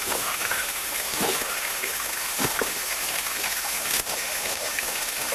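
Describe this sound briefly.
Creek water trickling and splashing over stones below a small cascade: a steady, even rushing.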